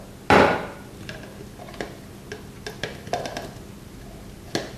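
A metal tablespoon knocking sharply once against a plastic jar as thick pine tar is scraped off into it, followed by a scattering of faint light clicks and taps as the spoon and jar are handled.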